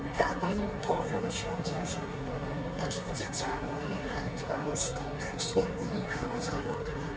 Jezioro Jelenie - Legenda, the Legend
Dźwięk nagrany podczas REjsu w ramach projektu : "Dźwiękohistorie. Badania nad pamięcią dźwiękową Kaszubów".